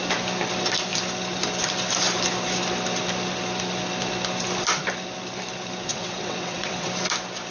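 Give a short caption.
Light, scattered clicks and scratches of a hobby knife cutting the tabs that hold a laser-cut wooden part in its sheet.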